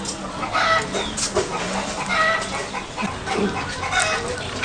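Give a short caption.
Hens clucking faintly in the background, a string of short repeated calls, with light crackles of boiled quail eggshells being peeled by hand.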